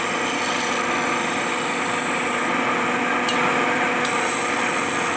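A wood lathe running while a hand-held chisel scrapes along a spinning wooden cot leg: a steady cutting hiss over the motor's hum. The hiss thins briefly just past the middle.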